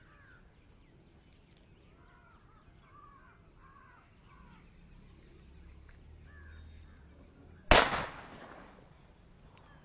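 Birds calling in repeated short, arching calls, then a single .32 revolver shot about seven and a half seconds in, the loudest sound, with a short ringing tail.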